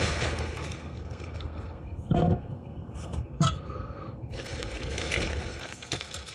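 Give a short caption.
Rustling of wet loquat leaves and branches being handled, in repeated stretches.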